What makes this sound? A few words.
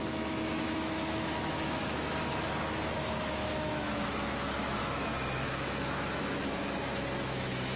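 truck engine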